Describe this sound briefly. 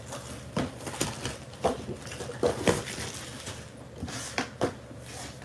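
Sheets of designer series paper being unwrapped and handled, rustling and sliding in a string of short, irregular crackles.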